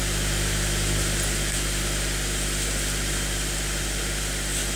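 A steady low hum with an even hiss underneath, constant throughout: the room's background noise.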